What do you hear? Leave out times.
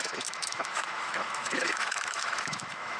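Milwaukee tin snips biting and chewing at an Otto hex bike lock's thick outer layer of metal and fiber, a run of sharp clicks and crunches.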